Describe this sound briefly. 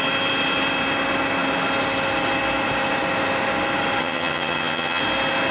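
Airliner jet turbines whining steadily, several held tones over a rushing hiss.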